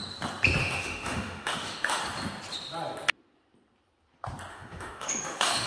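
Table tennis rally: the ball clicking sharply off the bats and the table, several hits spaced roughly half a second to a second apart, each with a short ringing ping. The sound cuts out for about a second past the middle, then the clicks resume.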